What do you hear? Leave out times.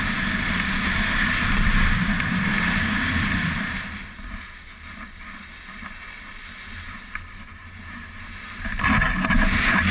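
Wind rushing over an action camera's microphone during a ski descent, with the hiss of skis running on snow.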